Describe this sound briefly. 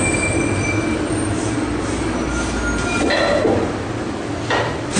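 A train running past on the nearby line, heard as a steady rumble with faint high wheel squeals.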